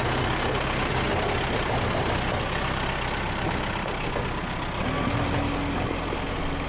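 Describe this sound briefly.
Farm tractor engine running steadily, starting after a moment of silence.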